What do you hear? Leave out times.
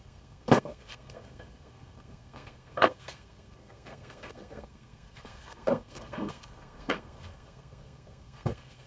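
Spring clamps being opened and snapped onto a knife's wooden handle scales to hold them while the epoxy cures, with scattered clacks and knocks.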